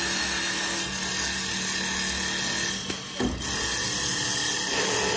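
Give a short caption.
CNC wood lathe running, its motor-driven sanding wheel grinding against a spinning wooden spindle: a steady machine drone.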